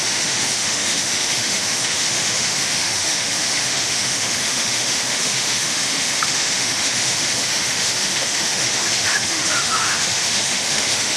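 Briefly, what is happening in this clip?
Steady rush of a shallow mountain stream spilling over a small cascade of rocks and logs.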